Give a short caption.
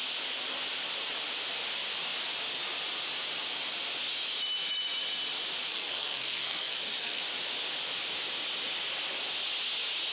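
Steady, loud foundry machinery noise from a sand-casting moulding line: a dense, even hiss with no clear rhythm.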